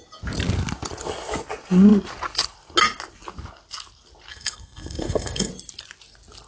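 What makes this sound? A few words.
chewing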